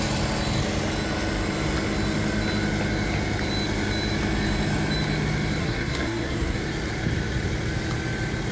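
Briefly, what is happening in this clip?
A motor vehicle engine running steadily.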